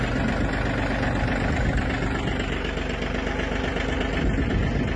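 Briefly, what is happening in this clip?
A red compact tractor's engine running steadily at a low, idling pace.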